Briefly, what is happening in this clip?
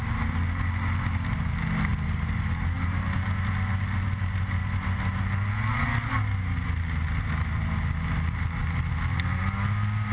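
Snowmobile engine running at trail speed, its pitch rising and falling several times as the throttle is opened and eased.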